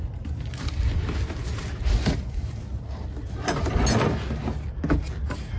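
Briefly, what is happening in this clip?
Cardboard box being handled: scraped across a pickup's bed liner and its flaps pulled open, with rustling of the cardboard and irregular knocks and thumps.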